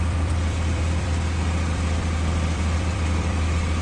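Farm tractor engine running steadily while the tractor drives along, heard from inside its cab as a constant low hum.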